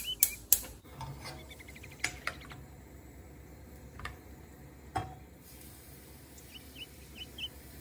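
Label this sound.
gas igniter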